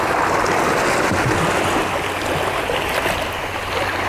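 Sea water washing and sloshing, a steady rush of water noise, with a few faint clicks.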